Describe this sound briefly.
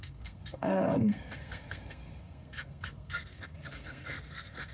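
Stampin' Blends alcohol marker stroking and dabbing on cardstock: faint, scratchy strokes repeated irregularly.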